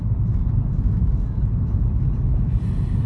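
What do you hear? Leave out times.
Steady low rumble of a car's engine and road noise, heard from inside the cabin while driving.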